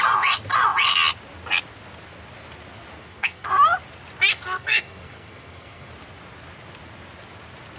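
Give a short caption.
Caged blue-naped parrot and racket-tailed parrot calling.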